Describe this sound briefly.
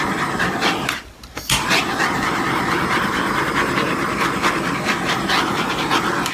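Handheld torch flame hissing steadily as it is run over a wet acrylic paint pour.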